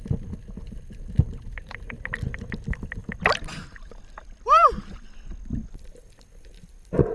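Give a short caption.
Muffled underwater sound heard through an action camera's housing during a spearfishing dive: a low rush of water with scattered clicks and knocks.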